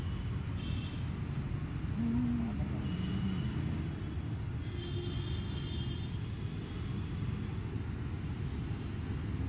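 Night insects keep up a steady high-pitched trill, with a short higher chirp every few seconds, over a continuous low background rumble.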